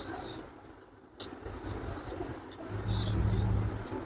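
Close-miked chewing and lip-smacking of a person eating rice and fish by hand, in short wet bursts with a sharp click about one and a half seconds in. A low rumble swells up near the end and is the loudest sound.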